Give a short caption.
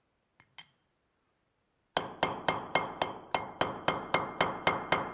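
Hammer blows on a steel driver tube seated on a wheel bearing in a motorcycle's rear sprocket carrier, driving the bearing home.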